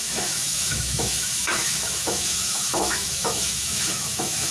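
Chopped beans and carrots sizzling in hot oil in a kadai, with a spatula scraping and knocking against the pan in several irregular strokes as the vegetables are stirred.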